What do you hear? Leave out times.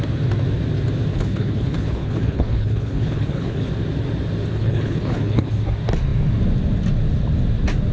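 Cabin noise of an Embraer E190 taxiing: a steady low rumble from its GE CF34 turbofans at taxi thrust and the rolling airframe, with a few scattered light knocks.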